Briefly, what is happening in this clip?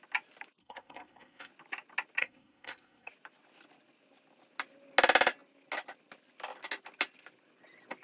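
Scattered clicks and knocks of hand tools and wooden boards being handled and set down on a wooden workbench.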